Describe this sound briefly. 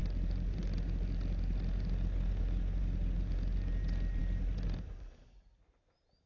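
Mercury MerCruiser 496 Mag HO 8.1-litre V8 sterndrive engine of a Pantera 24 powerboat running steadily at low speed.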